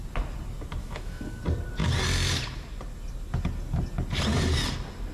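Cordless power driver with a 7 mm socket backing out door trim panel screws: two short runs, about two seconds in and again about four and a half seconds in, each with the motor pitch rising and then falling. A few light clicks come between them.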